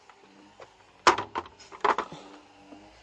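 Wooden boards of a folding stone box, joined by steel hinge brackets, knocking as the box is folded up and set down: two sharp knocks about a second and a half and two seconds in, with a few lighter clicks.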